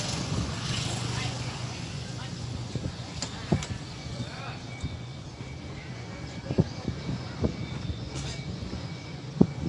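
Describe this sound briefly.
Outdoor ambience with a low steady hum and distant voices. A handful of sharp knocks cut through it.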